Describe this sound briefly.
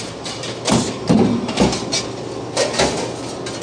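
Large industrial press, rated at 200 tons, cycling.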